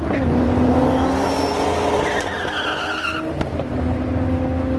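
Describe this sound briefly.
Single-turbo Toyota Supra MKIV with a 3.4-litre stroker inline-six and a Garrett GTX4294 turbo, making a drag pass.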